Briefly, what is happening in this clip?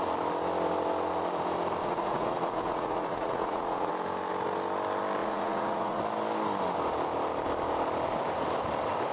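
Motorcycle engine running under way up a winding climb, its pitch rising and falling with the throttle and dropping sharply a few times, with steady wind rush over the bike-mounted microphone.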